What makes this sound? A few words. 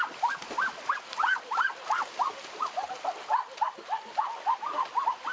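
duck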